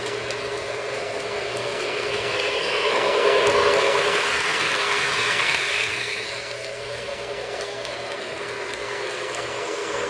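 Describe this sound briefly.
Model Santa Fe diesel passenger train running on its track, a steady rolling rumble and motor hum.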